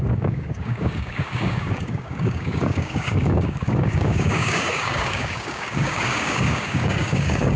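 Wind buffeting the microphone over the wash of open-sea water against a small fishing boat's hull, with two louder rushes of water around the middle.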